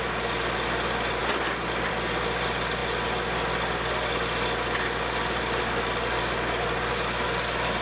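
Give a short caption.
Borewell drilling machine running steadily: a constant machine hum under a dense, even rush of drilling noise.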